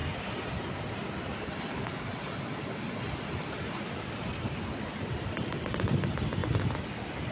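Steady wash of surf and wind at the shore. About five and a half seconds in, a quick run of sharp clicks and knocks lasts for a second or so.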